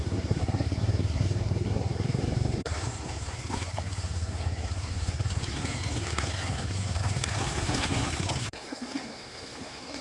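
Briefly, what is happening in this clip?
Running water trickling and flowing.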